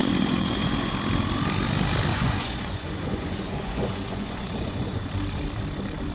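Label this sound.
aircraft engine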